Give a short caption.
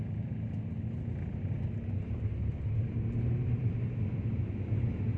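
Steady low rumble of a car's engine and tyres on a wet road, heard from inside the cabin while driving.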